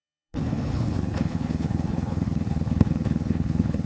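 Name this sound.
motorcycle engine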